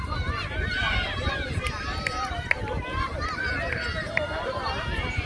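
Several people talking at once, indistinct, over a steady low rumble.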